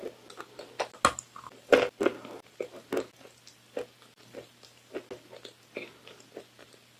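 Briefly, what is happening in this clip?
Close-up crunching and chewing of a hard, chalky block.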